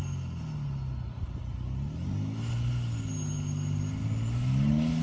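Supercharged Jeep Wrangler engine revving up and down in repeated swells as the Jeep crawls over a rutted dirt trail.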